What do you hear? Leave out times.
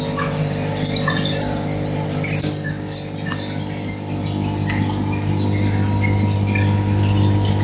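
Aquarium pump humming steadily.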